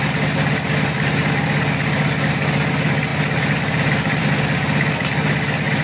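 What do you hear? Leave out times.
Band sawmill running steadily with its blade cutting lengthwise through a hardwood log: a constant engine hum with the even hiss of the cut over it.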